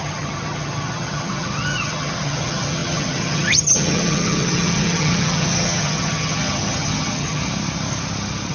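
A motor vehicle engine hums, building to its loudest about halfway through and then fading, as if passing by. A short chirp comes a little after a second in, and a single shrill call sweeps sharply upward near the middle.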